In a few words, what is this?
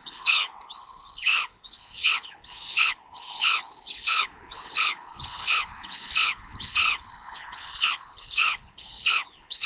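bird of prey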